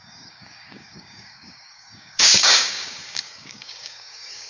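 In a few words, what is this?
rifle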